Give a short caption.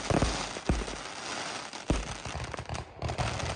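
Sicilian ground fireworks battery (batteria) going off.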